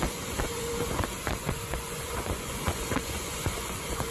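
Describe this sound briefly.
Steady road and engine noise heard from inside a vehicle driving at highway speed.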